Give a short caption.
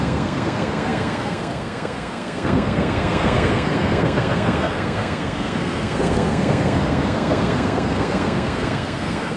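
Wind rushing over the microphone on an exposed sea cliff, mixed with the surf of the sea below.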